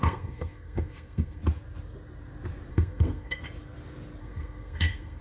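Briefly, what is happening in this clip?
Wooden rolling pin knocking and rolling on a granite countertop as pastry dough is rolled out.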